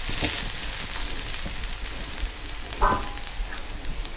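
Fried rice sizzling in a hot wok while a wooden spatula scrapes it out into a bowl, with small scraping clicks throughout and one louder knock with a brief ring about three seconds in.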